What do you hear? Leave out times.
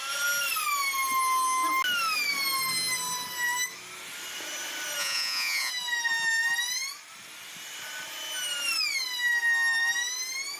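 Electric trim router with a profile bit cutting a moulded edge along pine boards.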